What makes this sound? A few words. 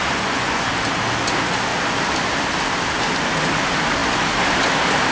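rain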